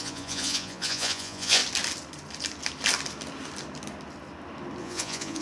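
Baseball card pack wrapper being torn open and crinkled by hand: a run of sharp crackling rips, loudest about one and a half and two and a half seconds in, with a few lighter crinkles near the end.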